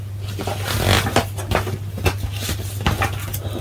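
Pages of a hardback picture book being turned by hand: a soft paper rustle with several sharp clicks and flicks of the page.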